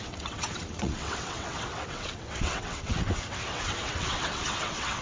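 A cloth rubbing and scrubbing the inside of a plastic (HDPE) canoe hull, with a few light knocks.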